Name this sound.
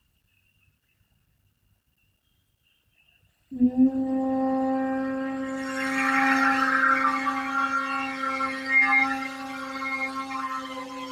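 humming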